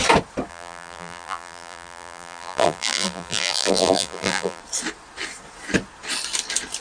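Walkers Max ridged potato crisps crunching as they are bitten and chewed: one sharp crack about two and a half seconds in, then a run of quick crackly crunches. The foil crisp packet rustles near the end as a hand goes into it.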